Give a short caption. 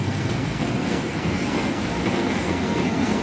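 Indonesian (KAI) passenger train running through the station at speed, with a steady rushing and rattling of wheels on rails. The locomotive horn sounds in blasts several times.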